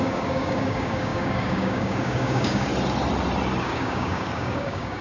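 City street traffic: a car driving past close by, a low engine-and-tyre rumble over general road noise.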